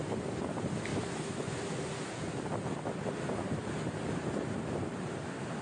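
Wind rushing and buffeting against a phone's microphone on a ship's open deck, with the wash of a choppy sea beneath it; a loud, steady, unbroken noise.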